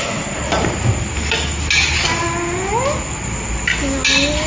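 Metal spatula scraping and knocking against a wok as cooked food is scooped into a bowl, with several sharp clinks spread through. Two rising pitched calls sound faintly in the background.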